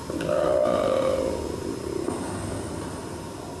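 A man's drawn-out, low, wordless vocal sound, like a hesitation hum, fading away over about two seconds, followed by a single soft click.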